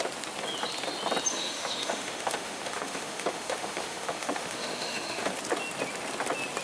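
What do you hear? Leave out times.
Steady rain falling, with many separate drops pattering close by, and faint short high chirps now and then.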